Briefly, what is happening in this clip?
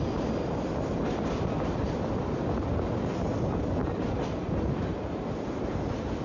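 Open-sided trolley car on TR209 bogies running on the rails, a steady rumble with the wheels clacking over the rail joints, echoing inside a tunnel.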